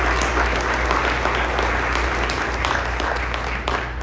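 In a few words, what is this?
applause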